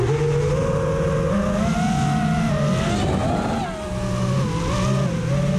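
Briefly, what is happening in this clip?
FPV racing quadcopter's brushless motors and propellers whining, recorded onboard.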